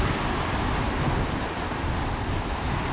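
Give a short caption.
Small ocean waves washing in over a flat rock shelf, with wind rumbling on the microphone.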